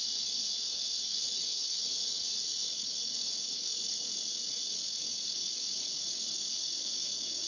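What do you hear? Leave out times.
Black cicada (Cryptotympana atrata) calling.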